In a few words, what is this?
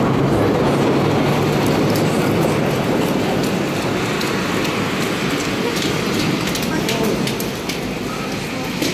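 thunder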